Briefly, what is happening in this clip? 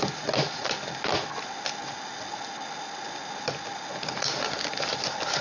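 A cardboard advent-calendar door being picked and pulled open by hand.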